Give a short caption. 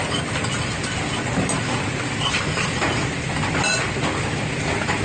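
Metal spoon stirring sugar and lime juice in a ceramic bowl, clinking sharply against the bowl now and then.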